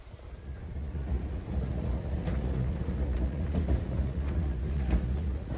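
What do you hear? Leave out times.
Low rumbling travel noise from a moving vehicle.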